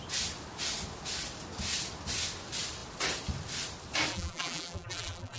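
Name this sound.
broom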